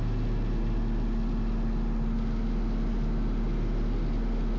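Steady cabin drone of the Cessna 340A's twin piston engines and propellers on final approach with gear and flaps down: an even low hum with a few steady tones and no change in pitch.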